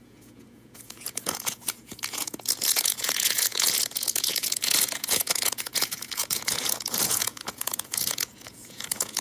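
A trading card pack's foil-lined wrapper being torn open and crinkled by hand. It begins about a second in as dense crackling and eases off near the end.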